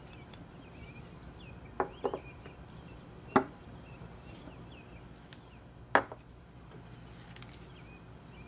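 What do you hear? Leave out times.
Spoon and small dish tapping against a glass mixing bowl as chili powder and chili flakes are added.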